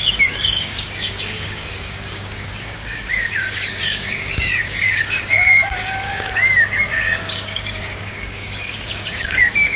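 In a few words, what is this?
songbirds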